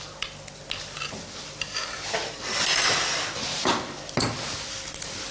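Metal spoon stirring softened ghee in a small nonstick saucepan, off the heat: soft scrapes and scattered clinks of spoon on pan, the sharpest two about three and a half and four seconds in.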